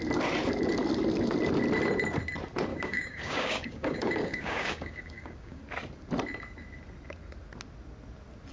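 Hard plastic toy ride-on car rolling and scraping over paving stones, with several sharp plastic knocks and clacks. The rolling noise fades about four and a half seconds in, leaving a few scattered knocks.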